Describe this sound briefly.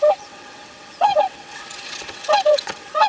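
Whooper swans calling: repeated short, pitched honks, often several in quick succession.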